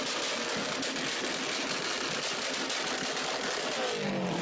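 Subaru Impreza rally car's turbocharged flat-four engine revved hard and held high while the car stands still. About four seconds in, the revs fall away and settle back toward a low idle.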